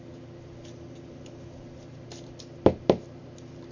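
Rigid plastic card toploader being handled: two sharp plastic taps about two and a half seconds in and a thinner, higher click near the end, over a steady low hum.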